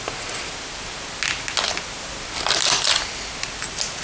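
Thin carbon-fibre drone frame plates clicking and clattering against each other and the table as they are handled: a few light clicks, a louder cluster about three seconds in, and a single tick near the end.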